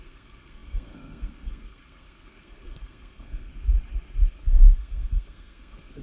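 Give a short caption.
A scuba diver's breathing heard underwater.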